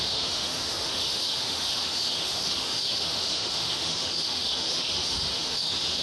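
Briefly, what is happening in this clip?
Many small birds chirping high and busily over a steady background hiss.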